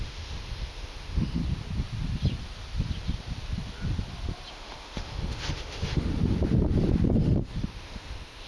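Wind buffeting the microphone outdoors: an uneven low rumble that comes and goes in gusts, strongest about six and a half to seven and a half seconds in, with faint rustling.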